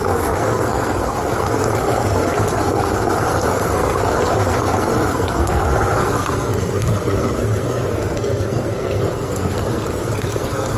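A pot of rice in tomato-paste broth bubbling at a steady boil, with a continuous crackle of bursting bubbles.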